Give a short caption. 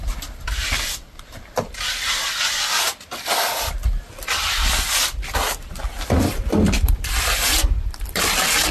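A trowel scraping and smearing wet cement plaster onto a concrete-block wall, in irregular strokes, with a few sharp knocks.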